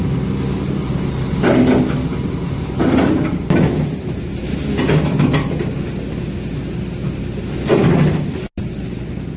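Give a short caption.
Excavator diesel engine running steadily.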